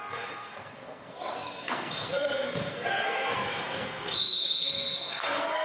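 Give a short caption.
The sound of a youth basketball game in an echoing gym: players and spectators calling out, a ball bouncing on the hardwood court, and sneakers squeaking in short chirps during the play.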